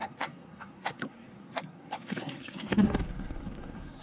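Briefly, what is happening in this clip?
Babblers bathing in a water bowl.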